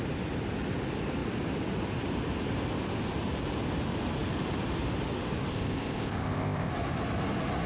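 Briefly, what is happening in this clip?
Ocean surf breaking and washing up the shore.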